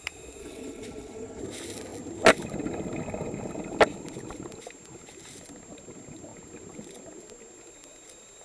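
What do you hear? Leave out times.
Scuba diver breathing underwater through a regulator.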